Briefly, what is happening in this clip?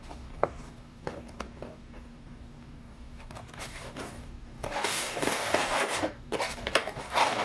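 A cardboard collector's box and its clear plastic blister tray being handled and opened: scattered taps and clicks, with several longer spells of crinkling, rustling plastic and paper.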